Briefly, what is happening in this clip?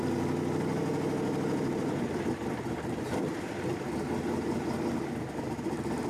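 Roush 427SR V8 in a Superformance MkIII Cobra roadster, heard from the passenger seat while driving.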